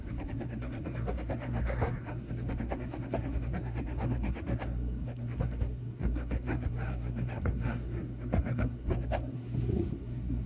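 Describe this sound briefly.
A drawing tool scratching and rubbing over cloth in quick, short strokes. The sound is faint, with a low steady hum underneath.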